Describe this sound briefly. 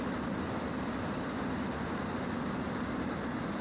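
Fire truck's diesel engine running steadily close by, with a constant low hum.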